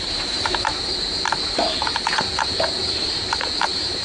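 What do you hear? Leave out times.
Steady high chirring of crickets runs throughout, with irregular sharp clicks and taps of the plastic strainer and utensils against the aluminium pan while pineapple juice is poured through the strainer.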